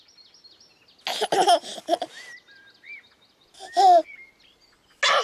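A baby giggling in three short bursts, over faint, quick, high twittering of small birds.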